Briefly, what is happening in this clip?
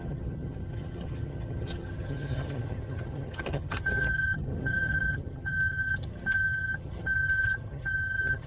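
Small car's engine and tyres rumbling at a crawl.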